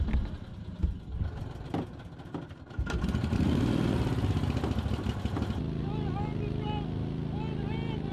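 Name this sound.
ATV engine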